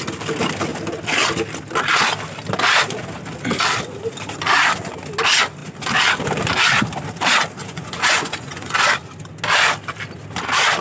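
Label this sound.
hand hoe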